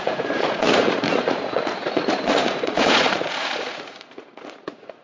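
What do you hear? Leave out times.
Fireworks going off.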